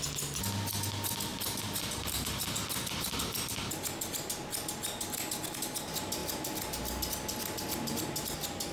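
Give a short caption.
Steel grooming scissors snipping through a Pomeranian's thick coat, a steady run of quick, crisp metal clicks.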